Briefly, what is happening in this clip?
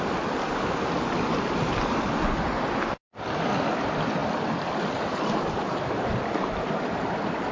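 A river flowing, a steady wash of running water.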